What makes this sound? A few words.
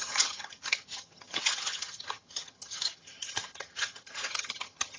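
foil wrapper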